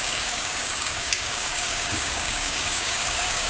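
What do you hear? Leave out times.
Diced eggplant, onion and green peppers sizzling in oil in a nonstick frying pan, stirred with a wooden spoon that scrapes and now and then clicks against the pan.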